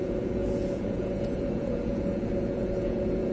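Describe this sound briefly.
Jet airliner cabin noise while taxiing: a steady low rumble from the engines at taxi power with a constant two-note hum, heard from inside the cabin.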